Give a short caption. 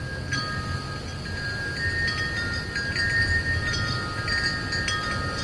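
Wind chimes ringing: several metal tones struck at irregular moments, each ringing on and overlapping the next. A steady high-pitched tone runs underneath.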